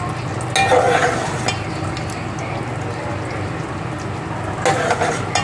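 A few sharp clinks, about half a second in and again near the end, as a glass serving plate is shifted by hand on the table, over a steady low hum.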